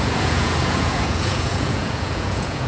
Soundscapes > Urban
Street sounds in Cali Colombia - vendors, motorcycles and people. Recorded with "Shure MV88+", Date: 2024-11-21 09:36
field-recording, language, people, Spanish, street, traffic